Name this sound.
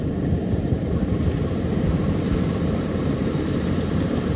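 combine harvester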